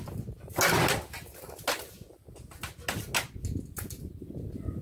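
Cord being pulled down and coiled by hand: a scraping rush at the start and a louder one about half a second in, then scattered light clicks and rubs.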